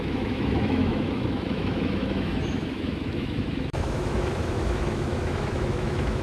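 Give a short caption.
London bus engines running at a bus stop and pulling away.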